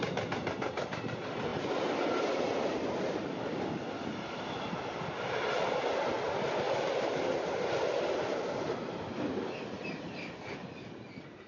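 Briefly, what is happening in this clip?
Freight train of tank wagons rolling past close by.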